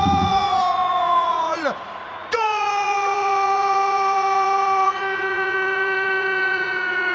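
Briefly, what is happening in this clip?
A football commentator's long drawn-out goal cry.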